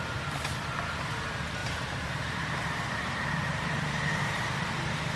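Steady low outdoor rumble, a little louder from about halfway through.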